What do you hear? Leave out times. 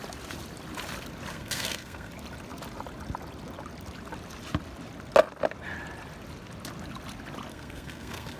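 Shallow stream running over gravel, with scattered clicks and knocks of stones and gear being handled.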